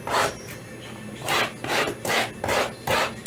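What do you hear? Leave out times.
Shrink-wrapped 2022 Topps Tier One baseball boxes being slid and shuffled against each other by hand.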